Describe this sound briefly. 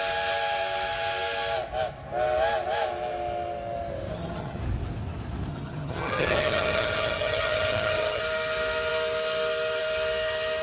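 Steam locomotive's multi-note chime whistle sounding a series of long blasts with short gaps between them. Each blast slides up in pitch as it opens before settling into a steady chord, over the low rumble of the moving train.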